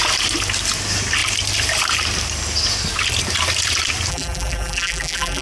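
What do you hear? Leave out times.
Hands squeezing and mashing rosehips in water: wet squelching and sloshing.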